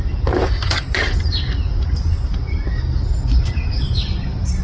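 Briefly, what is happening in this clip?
Small birds chirping in the background over a steady low rumble, with a few sharp clicks and knocks of hard plastic toy parts being handled.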